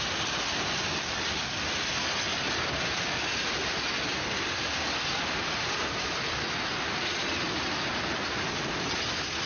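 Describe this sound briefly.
Freight train of tank wagons rolling past close by: a loud, steady rumble of steel wheels running on the rails.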